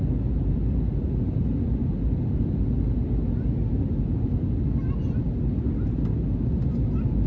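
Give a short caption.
Steady, loud low rumble of engine and airflow noise inside an airliner cabin on approach.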